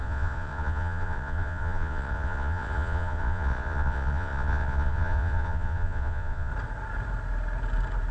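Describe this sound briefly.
Motorcycle engine running steadily at low road speed, heard from on board the bike, over a steady low rumble.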